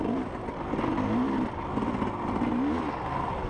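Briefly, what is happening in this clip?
Off-road racing engine revving up and down continuously as the throttle is worked on and off, over steady wind and trail noise.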